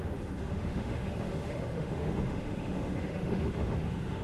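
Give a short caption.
Freight train cars rolling past, a steady rumble with the clickety-clack of wheels on the rails.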